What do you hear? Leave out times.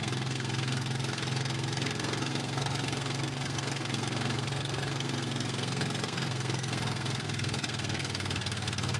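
Briggs & Stratton engine of a home-built racing mower running on its first start, at a loud, steady speed.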